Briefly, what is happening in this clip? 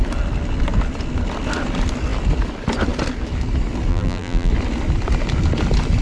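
Giant Trance 3 full-suspension mountain bike ridden fast down a dirt singletrack: wind rushing over the camera microphone, the knobby tyres rumbling over the dirt, and the bike's chain and parts rattling with many short clicks over bumps.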